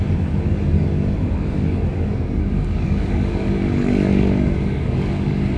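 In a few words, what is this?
engine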